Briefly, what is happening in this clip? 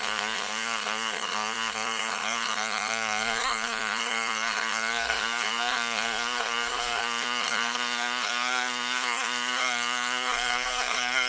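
MP Jet .061 two-stroke model airplane engine running flat out on a test stand, swinging an APC 5 1/2 x 2 1/2 propeller with a high-pitched buzzing whine. The pitch wavers and creeps slightly higher as the needle valve is leaned; the run does not seem smooth.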